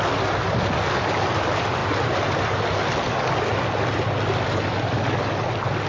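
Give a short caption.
Bubbler fountain jets in a tiled water-feature pool splashing and churning steadily.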